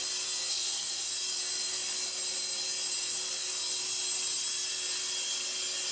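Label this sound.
miter saw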